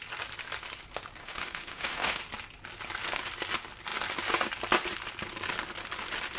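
Clear plastic bag crinkling and crackling as hands handle it and open it to get at the packets of diamond-painting drills inside, with many short sharp crackles.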